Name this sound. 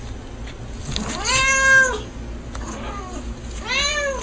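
cat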